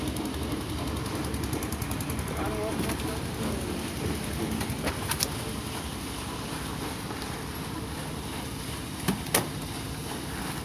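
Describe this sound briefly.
Steady low engine rumble, with a few sharp knocks scattered through it.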